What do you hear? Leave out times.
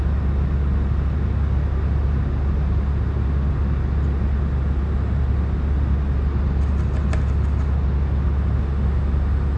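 Steady low hum and rumble with an even hiss above it, unchanging in level.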